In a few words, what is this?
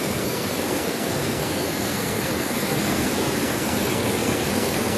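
waterfall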